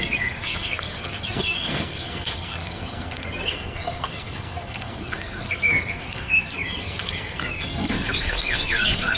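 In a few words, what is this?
birds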